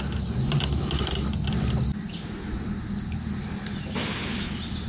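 A few light clicks and knocks of handling gear and fish in a plastic kayak, then faint outdoor background with a brief rustle near the end.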